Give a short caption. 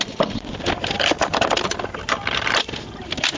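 Light, irregular clicks, taps and clinks of hand tools and metal fittings as a SawStop contractor table saw is unbolted and taken apart.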